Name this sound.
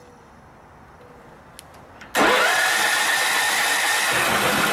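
generator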